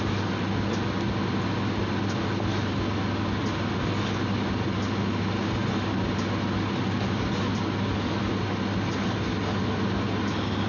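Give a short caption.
Steady kitchen noise: an even hiss with a low, constant hum beneath it and a few faint ticks, unbroken throughout.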